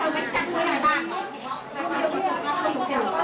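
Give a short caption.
Speech: a woman talking into a microphone over the chatter of other voices in a crowded room.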